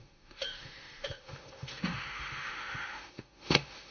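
Handling noise as a large loudspeaker driver is gripped and lifted out of a cardboard box: a few light knocks, a second or so of cardboard scraping and rustling, then one sharp knock near the end.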